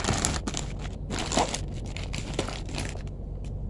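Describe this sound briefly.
Thin plastic wrapping of a toilet paper multipack crinkling as it is handled and turned over, in irregular crackles with a couple of short pauses.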